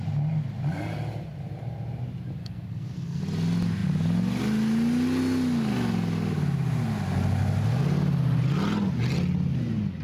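An off-road 4x4's engine revving up and down again and again, its pitch climbing and falling every second or two as the throttle is worked.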